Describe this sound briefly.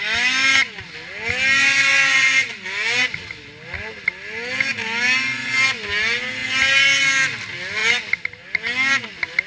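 Ski-Doo Freeride 800's two-stroke twin engine revving up and down again and again under throttle while the sled ploughs through deep powder snow.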